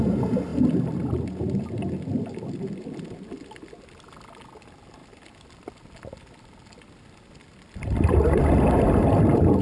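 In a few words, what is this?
water bubbles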